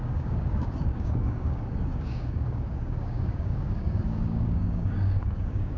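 Street traffic: a motor vehicle's engine hum over a steady low rumble, a little stronger about two-thirds of the way through.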